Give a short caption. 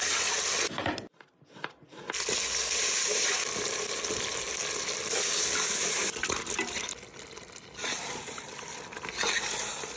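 A run of close-up kitchen sounds, cut together with abrupt breaks: short crisp handling noises and taps.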